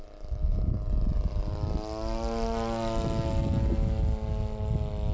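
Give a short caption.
A radio-controlled model airplane's 26cc engine, converted to run on nitro fuel, drones steadily as the plane flies past overhead.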